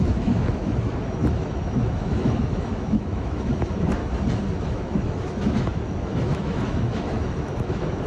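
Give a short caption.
R68/R68A subway train running through a tunnel, heard from inside the front car: a steady rumble of wheels on rails with scattered clicks as the wheels pass over the track.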